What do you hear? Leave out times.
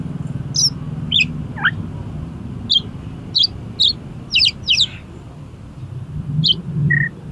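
Oriental magpie-robin (kacer) singing in the rapid, erratic 'konslet' style: short bursts of sharp chirps, quick whistled notes and trills, in irregular phrases with brief pauses between.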